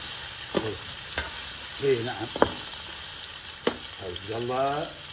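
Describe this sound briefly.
Sliced potatoes frying in hot oil in a large pot, a steady sizzle. A metal ladle stirs them, with repeated knocks and scrapes against the pot.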